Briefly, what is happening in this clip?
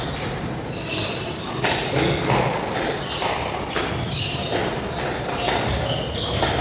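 Squash rally: the ball cracking off rackets and the court walls in quick, irregular succession, with the players' footwork on the wooden court floor.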